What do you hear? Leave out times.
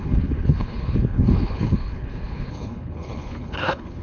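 Wind rumbling on the microphone over open water.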